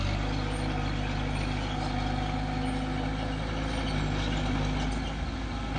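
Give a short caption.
Heavy diesel engine of a bulldozer running as it works, its note stepping down and back up several times, with a few short knocks of metal and rock.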